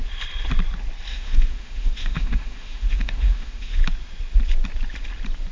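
Irregular crunches and clicks of river pebbles shifting underfoot and against the net as the stones are walked on, over a steady low wind rumble on the microphone.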